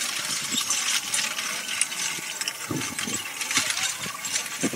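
Horse-drawn driving carriage pulled by a pair of horses on the move: light rattling and clicking from the carriage and harness, with a few dull thuds.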